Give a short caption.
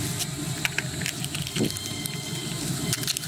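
Plastic yogurt cups squeezed and crumpled by hands in thin plastic gloves, with many short crinkles and clicks, over a steady background hiss.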